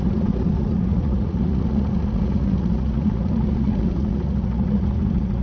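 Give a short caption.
Cessna 150's four-cylinder Continental O-200 engine and propeller running at low power as the plane rolls out after landing, heard from inside the cockpit as a steady low drone.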